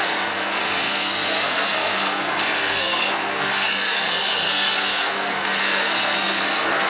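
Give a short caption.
Metal fabrication shop noise.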